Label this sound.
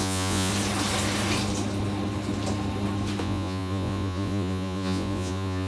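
water tap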